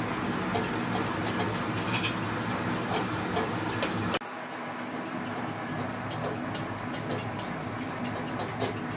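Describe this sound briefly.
Steady roar of a gas wok burner with scattered metal clinks of a spatula against the wok.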